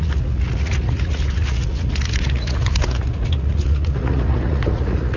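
Wind buffeting the microphone, a steady low rumble, with scattered clicks and rustles of handling noise.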